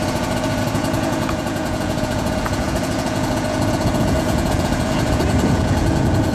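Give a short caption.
An engine running steadily at a low, even speed.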